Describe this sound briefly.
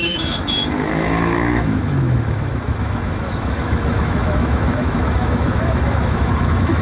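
Traffic in a stalled highway jam: engines running under a steady rumble, with vehicle horns honking repeatedly.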